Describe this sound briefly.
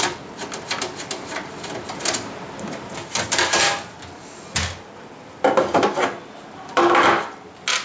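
Metal Mini-ITX computer case being handled on a wooden table: scattered clicks and knocks as it is turned around.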